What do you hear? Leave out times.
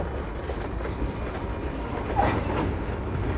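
Freight train of tank cars rolling past at slow speed, a steady rumble of wheels on rail.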